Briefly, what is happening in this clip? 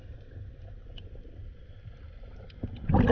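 Underwater sound through a camera housing: a steady low rumble of water with faint scattered clicks.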